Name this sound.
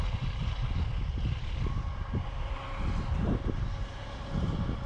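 RC boat motor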